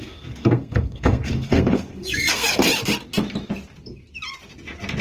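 Wooden slatted loft gate being handled: a run of knocks and rattles, then a loud high squeak about two and a half seconds in and a shorter one a little later.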